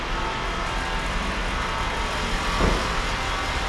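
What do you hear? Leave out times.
Urban street ambience with a steady wash of traffic noise.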